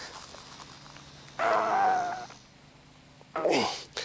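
Three-eighths-inch rebar being bent over with a plumber's copper-tubing bender: faint handling noise, then, about one and a half seconds in, one loud held pitched sound lasting under a second. A short spoken word follows near the end.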